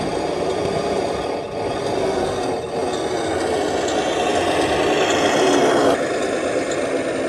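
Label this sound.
RC truck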